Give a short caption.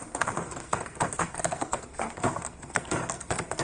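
A ginger Munchkin cat clawing a corrugated cardboard scratching board.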